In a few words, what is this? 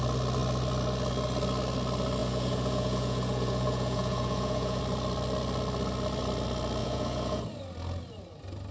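backhoe loader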